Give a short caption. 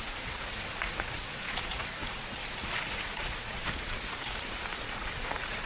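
Mountain bike tyres rolling fast over loose gravel.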